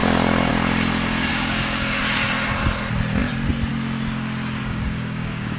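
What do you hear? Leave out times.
Motorcycle with a Honda CB500X's parallel-twin engine and an aftermarket Staintune exhaust.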